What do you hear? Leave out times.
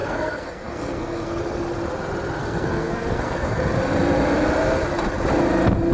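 Yamaha DragStar Classic's V-twin idling steadily.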